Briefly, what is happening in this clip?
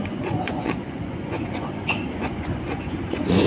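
Small wet clicks and smacks of a man chewing and eating with his fingers from a plate. An insect chirps in short rapid trills in the background.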